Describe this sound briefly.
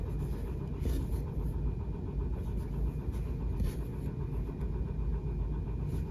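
Hand cross-stitching on 25-count Lugana evenweave fabric.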